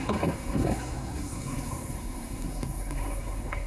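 Ford Mondeo hatchback's boot release pressed: a sharp click as the tailgate latch lets go, a softer knock just under a second later, then faint sounds as the tailgate swings up.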